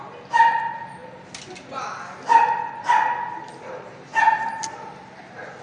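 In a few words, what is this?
dog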